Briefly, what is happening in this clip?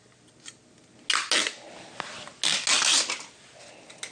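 Red backing liner being peeled off the 3M adhesive tape on a chrome floorboard cover: scattered clicks and handling taps.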